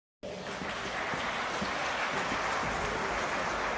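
Audience applauding steadily in a concert hall, starting about half a second in.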